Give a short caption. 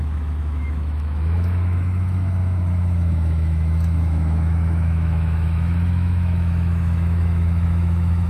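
Diesel engines of New Holland farm tractors running steadily.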